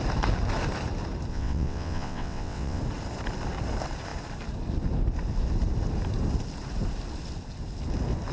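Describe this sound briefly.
Wind rushing over the microphone of a skier's worn camera during a fast downhill run, a steady low rumble mixed with the hiss of skis on groomed snow.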